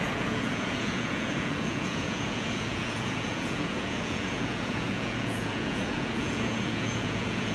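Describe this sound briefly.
A New York City Subway R160 train running steadily.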